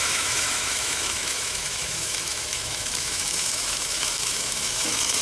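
Steaks sizzling on a grill grate: a steady, even hiss of meat searing over the heat.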